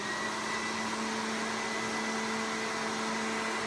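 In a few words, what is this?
leaf blower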